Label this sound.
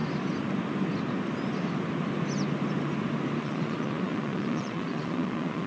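wind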